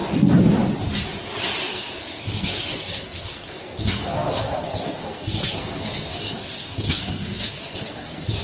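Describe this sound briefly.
Automatic bottle filling line running: a steady mechanical clatter with frequent irregular clicks and knocks as bottles move along the conveyor and through the machine, over a faint steady high whine.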